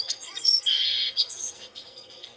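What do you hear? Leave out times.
Senegal firefinch (red-billed firefinch) calling: repeated short, high chirps and descending whistled notes in bursts.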